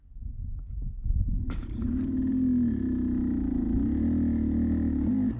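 KTM dirt bike engine building from a low rumble to a loud, steady run about two seconds in, its pitch wavering up and down with the throttle as the bike rides the trail.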